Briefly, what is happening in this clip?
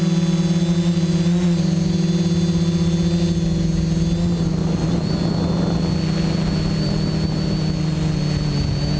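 Quadcopter's electric motors and propellers buzzing steadily, recorded from the onboard camera, the pitch shifting up and down with the throttle.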